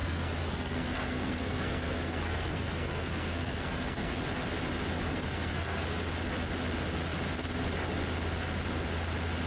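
Ikarus C42 microlight in cruising flight, heard from a camera outside the cabin: a steady low drone of the engine and propeller with wind rushing over the airframe and microphone.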